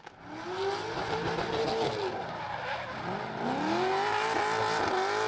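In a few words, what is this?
drift car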